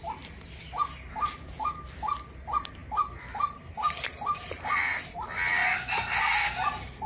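A bird calling one short note over and over at an even pace, about twice a second. For a couple of seconds midway there is scratchy scraping from fish being scaled against a bonti blade.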